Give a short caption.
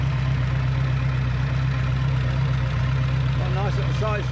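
1955 Ariel Square Four MkII 1000cc four-cylinder engine idling steadily, warm after a ride.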